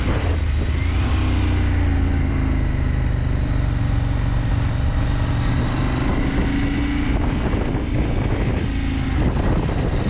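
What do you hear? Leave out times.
Motorcycle engine running, its revs rising and falling several times as the bike is ridden through slow, tight corners.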